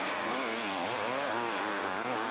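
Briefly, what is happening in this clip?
Several two-stroke motocross bikes racing, their engines overlapping and revving up and down as the riders work the throttle.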